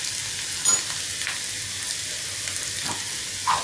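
Scrambled egg and cluster bean stir-fry sizzling steadily in a nonstick pan on a gas stove. A single sharp click about half a second in and a few fainter ticks later stand out over the hiss.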